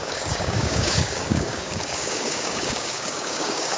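Penna River floodwater flowing through a flooded village street: a steady rushing wash, with low rumbling in the first second and a half.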